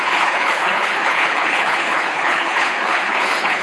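Steady applause from many seated members of parliament clapping their hands.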